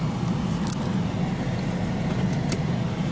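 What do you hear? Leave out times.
Steady car engine and road noise heard from inside the cabin of a moving car, a constant low drone.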